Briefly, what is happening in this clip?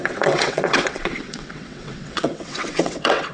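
Scattered clicks, knocks and rattles of a plastic K2 Lil Kat snowboard binding being handled and screwed back onto the board with a hand screwdriver.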